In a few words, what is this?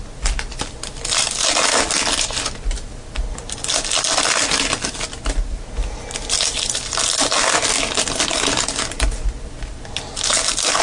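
foil wrapper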